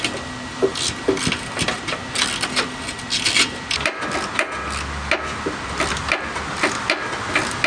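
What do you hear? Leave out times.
Socket ratchet on an extension clicking in short runs, with metal taps and rubbing, as a riding mower's engine mounting bolt is tightened down to stop the engine knocking on its loose mounts.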